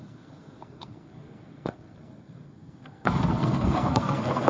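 A quiet background with a few faint clicks, then, about three seconds in, the loud, steady noise of a pickup truck towing a travel trailer across gravel: the truck's engine running and its tyres rolling.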